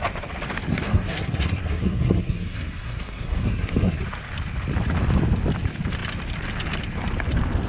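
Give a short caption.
Wind buffeting the microphone of a helmet-mounted camera on a mountain bike riding fast down a dirt trail, over a steady low rumble of tyres on dirt. Frequent short clicks and rattles come from the bike jolting over bumps.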